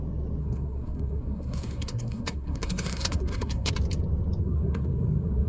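Steady low hum inside a car cabin, with light clicks and crinkles from a paper bag of pita and a plastic hummus tub being handled, bunched about one and a half to two and a half seconds in.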